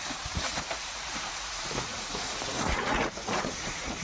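Tall grass rustling and crackling as people push through it on foot, with a louder burst of rustling about three seconds in.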